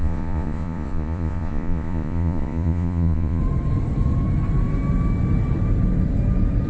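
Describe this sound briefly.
Airbus A330-300's Rolls-Royce Trent 700 turbofans building to take-off thrust, heard inside the cabin over the wing: a deep rumble with a whine that climbs steadily in pitch.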